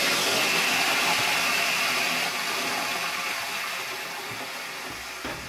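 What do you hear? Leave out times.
A toilet flushing.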